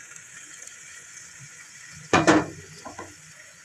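Hot pan of chana dal and potatoes sizzling faintly and steadily as the dal's boiling water goes in. A little over halfway through comes one loud ringing clank of cookware against the pan, followed by a few lighter knocks.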